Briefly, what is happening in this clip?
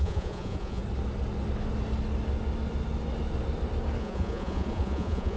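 Armored truck driving, with a steady low engine and road rumble heard from inside the vehicle.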